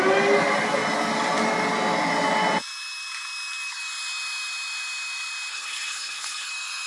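Vacuum cleaner switched on with a click, its motor spinning up with a rising whine and then running steadily as the hose cleans the dust out of the air purifier's fan housing. About two and a half seconds in, the sound turns abruptly thinner and higher-pitched.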